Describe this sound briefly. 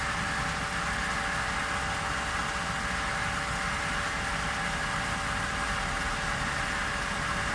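Artificial garden waterfall: three sheet-water spillways pouring steadily down a stone-clad wall into the basin below, with a steady hum underneath.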